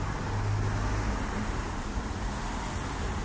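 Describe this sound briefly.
Road traffic on a wet street: a steady low rumble of engines.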